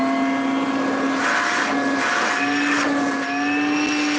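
Makita 18V brushless 2-gallon wet/dry vac running at full power, a steady motor whine over a rush of air. The whine wavers briefly about halfway through, and the rush of air swells a few times.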